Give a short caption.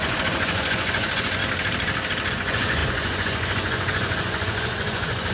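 Small engines of motorized backpack sprayers running steadily as they spray a wheat crop, growing gradually fainter.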